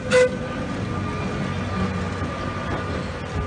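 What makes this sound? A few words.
tram horn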